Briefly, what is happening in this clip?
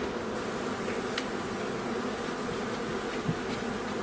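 Honeybees humming steadily around an open wooden hive, with a few light knocks of hive frames being handled.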